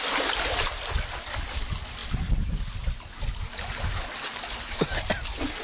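Wind buffeting the microphone in gusts as a low, uneven rumble, with a hissing wash like surf or running water behind it.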